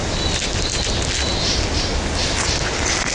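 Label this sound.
footsteps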